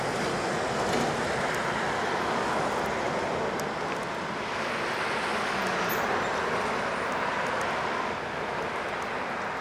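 Steady road traffic noise, an even rushing sound of vehicles running on the street with no breaks.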